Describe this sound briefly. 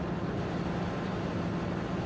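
Steady drone of a ship's engine: a low, even hum with a higher overtone above it, over a constant wash of water and wind noise.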